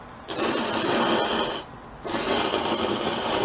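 Two long slurps of noodles sucked in off chopsticks, each lasting over a second, with a brief pause between them.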